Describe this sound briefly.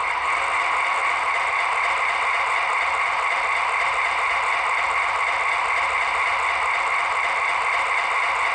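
Sound decoder in an H0 HAG model of the Swiss Bm 4/4 II diesel locomotive, playing its diesel engine sound through the model's small speaker.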